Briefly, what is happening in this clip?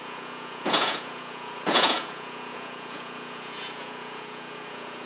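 Angle grinder with a sanding disc grinding a rusty steel plate.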